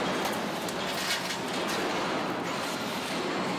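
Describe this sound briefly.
Loud, steady factory noise of running machinery, with frequent sharp metallic clicks and clatter throughout.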